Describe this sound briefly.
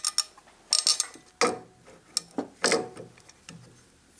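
Hex key turning bolts on a CNC's metal Z-axis slider and router mount: irregular metal clicks, knocks and short ratchety rattles.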